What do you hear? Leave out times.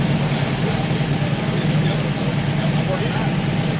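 An engine idling steadily, a low even drone.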